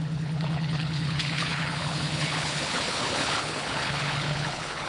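Off-road vehicle driving along a trail: a steady engine hum with a loud rushing noise over it. The hum fades briefly near the middle and then returns.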